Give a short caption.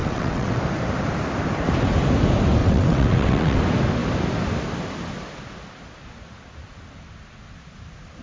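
Small waves breaking and washing up a sandy beach.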